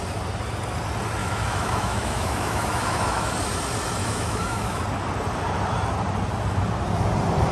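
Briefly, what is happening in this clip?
Electric RC drift car (Traxxas 4Tec 2.0) being driven, over a steady low rumble.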